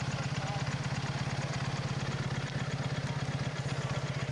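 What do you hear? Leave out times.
Motorcycle engine idling steadily, an even low throb of regular exhaust pulses.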